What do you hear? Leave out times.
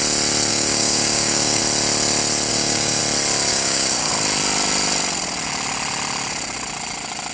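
Stuart No. 10V single-cylinder vertical model steam engine running steadily on live steam.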